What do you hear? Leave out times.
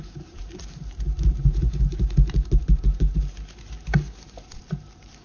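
Gloved fingers pressing and rolling a sheet of whole wheat dough into a log on a work mat.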